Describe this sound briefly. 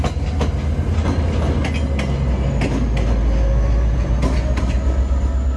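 MBTA commuter rail push-pull train led by a Bombardier CTC-1B cab car. It opens with a short horn chord.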